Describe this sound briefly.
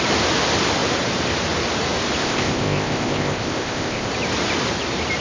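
Steady rushing noise outdoors, with a few faint high chirps now and then.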